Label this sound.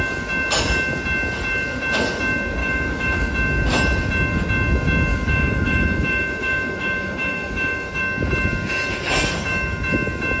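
freight train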